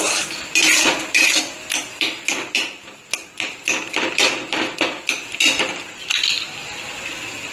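Steel spatula scraping and knocking against an aluminium kadai, irregular strokes about twice a second, as grated pineapple is stirred in ghee. Near the end the strokes stop and only a quiet steady sizzle of the frying fruit is left.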